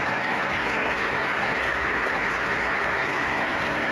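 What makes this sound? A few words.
audience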